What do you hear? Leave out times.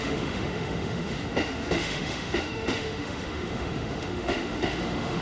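Keikyu New 1000-series electric train running steadily.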